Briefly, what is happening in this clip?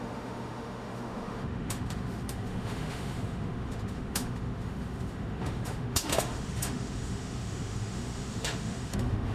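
Doughnut-kitchen work: a steady machine hum from the proofing cabinet and electric doughnut fryer, broken by several sharp metallic clinks and knocks as metal proofing trays and the fryer's wire rack are handled.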